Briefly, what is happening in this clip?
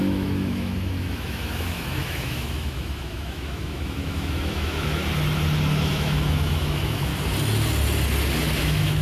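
Road traffic from the street: motorbike and car engines with a steady low hum and road noise.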